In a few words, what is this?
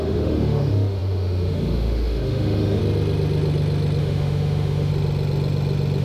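car engine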